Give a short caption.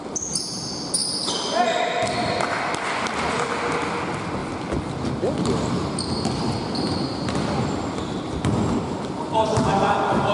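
Basketball game on a hardwood court in a reverberant gym: the ball bouncing, short high sneaker squeaks on the floor, and players' voices calling out.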